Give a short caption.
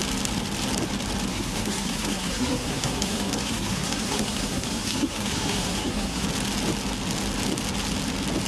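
Heavy rain beating on a car's windshield and body, mixed with the steady noise of the car driving on a wet highway. A steady low drone runs underneath throughout.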